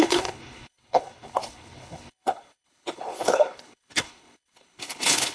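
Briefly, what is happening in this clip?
Clicks, taps and knocks of plastic bins, lids and containers being handled and set down on a countertop.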